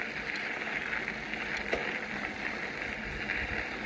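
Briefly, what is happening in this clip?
Bicycle being ridden along a trail: steady rolling tyre noise.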